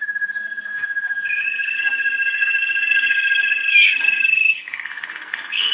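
Young Waterslager (Malinois) canaries singing: long, held whistled notes, two birds overlapping for a few seconds, breaking into a fast rolling trill about four and a half seconds in.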